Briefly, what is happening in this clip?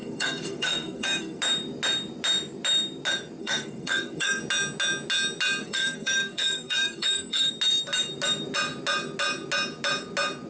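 Hand hammer striking red-hot 3/8-inch steel rebar on a steel block anvil, drawing out a point.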